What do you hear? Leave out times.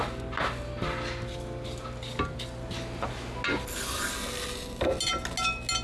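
Sesame seeds toasting in a dry nonstick frying pan, with scattered sharp ticks.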